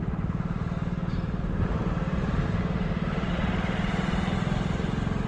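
A small motorcycle-type engine running steadily while riding along a road, with road and wind noise.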